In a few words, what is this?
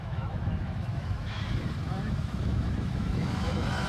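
motorcycle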